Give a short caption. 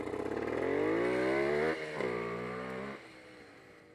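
Aprilia Pegaso 650 Cube's single-cylinder engine accelerating on a dirt trail.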